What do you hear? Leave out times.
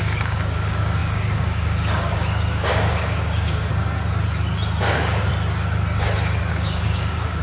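Outdoor ambience: a steady high-pitched insect drone over a constant low rumble, with a few brief scratchy sounds.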